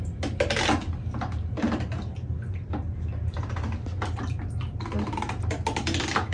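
Small splashes and sloshes of water in a plastic basin as a vinyl baby doll is washed by hand, with irregular light taps and knocks of the doll against the basin. A steady low hum runs underneath.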